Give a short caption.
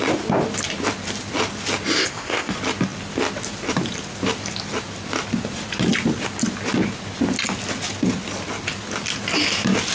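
Close-up eating sounds: a person chewing and crunching raw onion and other raw vegetables with mouthfuls of rice.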